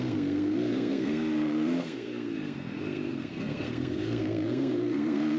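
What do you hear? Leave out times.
Motocross bike engine being ridden hard on a dirt track, its pitch climbing and dropping again and again as the rider accelerates, shifts and backs off.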